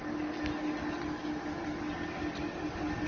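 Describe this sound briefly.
Heavy diesel engine of a crawler crane running steadily under load, a constant droning hum over a low rumble.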